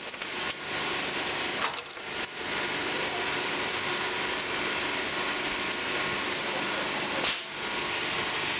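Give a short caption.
Hydraulic stone-splitting machine running with a steady noisy drone from its power unit, broken by repeated sharp cracks and knocks as stone slabs are split and shifted on the machine.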